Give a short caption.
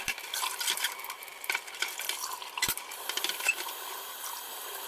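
Scattered clicks and knocks from a broom sweeping a tiled floor and a domed plastic litter box being handled.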